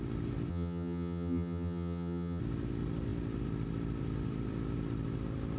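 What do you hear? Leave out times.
Turbocharged Kawasaki ZX-6R 636 inline-four running steadily at low revs.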